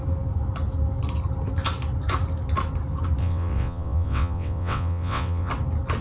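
Close-up chewing of crispy fried chicken, with sharp crunches about twice a second, over a steady low hum.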